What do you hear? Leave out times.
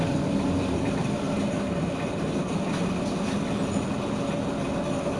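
Heuliez GX 327 city bus running steadily, with a constant mid-pitched hum over its engine.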